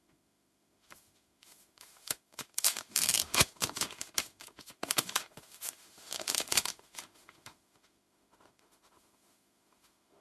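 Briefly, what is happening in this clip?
The seal on an iPhone 12 Pro box being torn open.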